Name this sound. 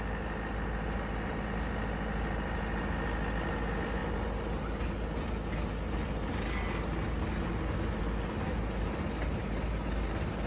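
combine harvester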